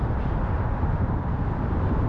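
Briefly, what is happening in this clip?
Car driving in city traffic: steady road and engine noise.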